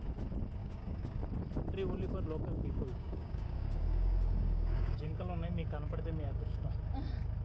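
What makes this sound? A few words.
vehicle engine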